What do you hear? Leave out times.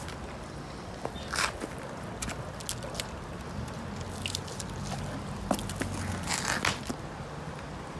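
Scattered light clicks and knocks of hand tools working on a wooden concrete-countertop form while it is taken apart.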